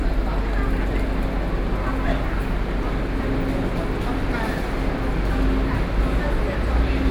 Walked through the underpass from the station platform to the station exit, Binaural recordings, Zoom H4n+ Soundman OKM II
Hualien County, Taiwan, 5 November 2013, 11:15